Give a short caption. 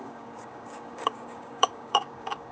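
Knife sawing through a crisp baked pizza-dough crust, scraping against the plate, in three bouts of quick strokes, with sharp clicks of the knife and fork on the plate in between.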